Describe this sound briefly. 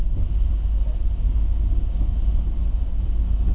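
Low, steady rumble of a Scania coach's engine and tyres heard from inside the cabin as it drives through a road tunnel.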